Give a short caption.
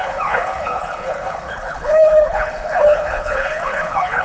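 A pack of beagles baying together on a rabbit's trail, many hound voices overlapping in an unbroken chorus.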